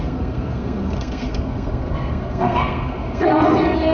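Hall room tone, then a woman's voice over the PA system begins about two and a half seconds in and grows loud near the end.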